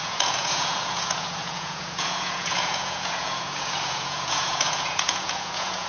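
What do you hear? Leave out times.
Irregular light clicks and taps, some in quick clusters, over a steady low hum.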